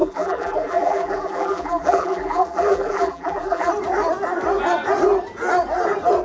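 A large pack of tricolour Anglo-French hounds barking all at once: many voices overlapping in a dense, unbroken chorus.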